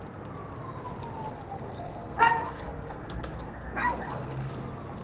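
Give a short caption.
A siren wailing slowly.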